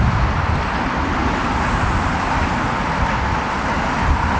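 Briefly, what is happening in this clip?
Miniature live-steam locomotive running past on its track.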